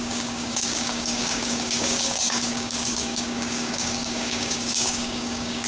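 White origami paper crinkling and crackling as a folded model is pressed and creased between the fingers: scattered small crackles, the loudest about two and a half and five seconds in, over a faint steady hum.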